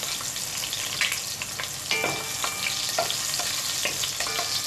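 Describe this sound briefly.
Garlic cloves sizzling in hot oil in a pot.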